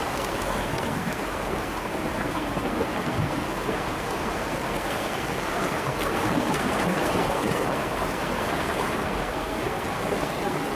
南濱公園, Hualien City - sound of the waves
sound of the waves
Zoom H2n MS+XY